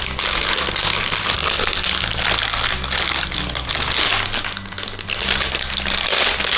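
Foil blind-bag packets being torn open and crinkled by hand: a continuous crackling rustle, with louder bursts about halfway through and near the end.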